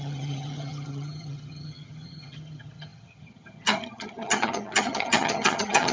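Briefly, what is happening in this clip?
Kirloskar Varsha single-cylinder air-cooled diesel engine being hand-cranked.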